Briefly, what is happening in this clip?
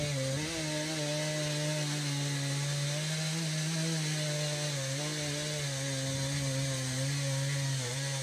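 Stihl MS 362 two-stroke chainsaw running under load as it rips lengthwise through a large log on a 30-inch Archer chainsaw mill.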